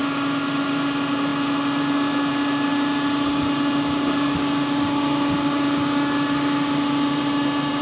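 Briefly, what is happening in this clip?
Electric food processor motor running steadily at full speed, blending a milkshake of ice cream and milk.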